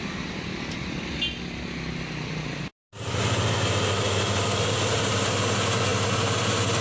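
Light traffic passing, a scooter going by close. After an abrupt cut, a fuel tanker truck's diesel engine labours up a steep grade: a steady low drone that slowly grows louder as it approaches.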